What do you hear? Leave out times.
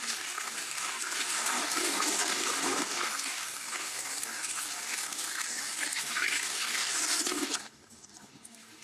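Toilet flush played in reverse at normal speed.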